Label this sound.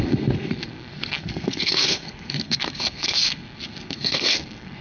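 shovel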